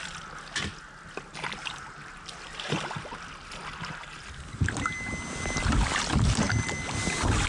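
Oars of an inflatable rowing boat dipping and splashing, heard faint with scattered light knocks. About five seconds in it grows louder and closer, with knocks from the oars and rumbling wind on the microphone.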